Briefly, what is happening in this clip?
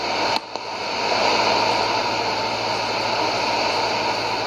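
Shortwave receiver's AM audio tuned to an unidentified open carrier on 9300 kHz: dead air, heard as steady static hiss with no programme.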